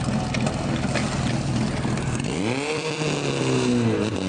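Portable fire pump engine running hard during a firefighting-sport attack. About halfway in its revs climb, dip once briefly and come back up to a steady high note.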